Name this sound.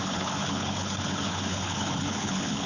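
combine harvester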